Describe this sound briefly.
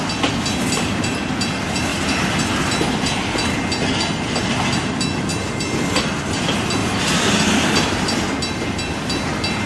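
Double-stack intermodal freight train rolling past: a steady rumble of steel wheels on rail.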